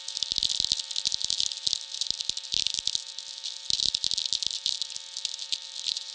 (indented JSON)
{
  "title": "County Rd 510 S, Morgantown, IN, USA - VLF atmos distances, late evening",
  "date": "2020-08-21 21:30:00",
  "description": "atmospheric \"births\" of tweeks, pings, and clicks through ionosphere in the countryside .. distant hums of noise floor reacting.",
  "latitude": "39.36",
  "longitude": "-86.31",
  "altitude": "195",
  "timezone": "America/Indiana/Indianapolis"
}